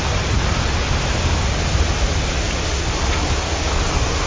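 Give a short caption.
A river ferry under way: a steady rush of water along the hull over a low, constant engine rumble.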